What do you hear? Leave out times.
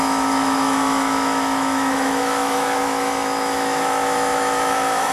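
Lapidary saw running with its blade grinding through a rough jade-bearing stone, a steady motor whine with held tones that shift a little now and then.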